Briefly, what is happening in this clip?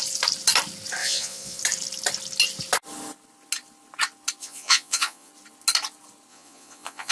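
Steel spoon stirring and scraping diced potatoes frying in oil in a metal karahi, with the oil sizzling.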